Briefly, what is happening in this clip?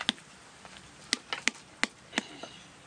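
A flat wooden paddle beating a round clay pot about a dozen times, in sharp, uneven strikes, to close the pot's bottom. After a sudden cut, a boat engine running steadily, heard from aboard.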